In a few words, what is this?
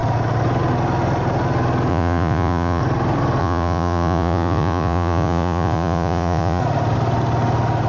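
ATV engine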